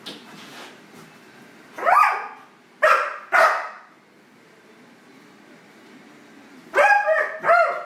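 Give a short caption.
German shepherd barking at a spot of light on the wall.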